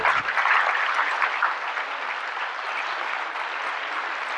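Large audience applauding. The clapping is loudest at the start and dies down over the first couple of seconds to a softer, steady level.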